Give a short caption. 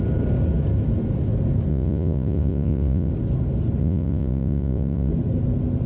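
Cabin noise of a Boeing 737-800 taxiing: the CFM56-7B engines and rolling airframe make a steady low rumble with a faint high engine whine.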